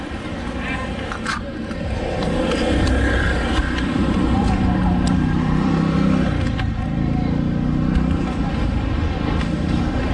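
A small motor scooter's engine running as it rides past close by, growing louder about two and a half seconds in and staying strong through the middle before easing off near the end.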